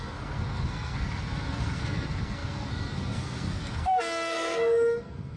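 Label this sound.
train horn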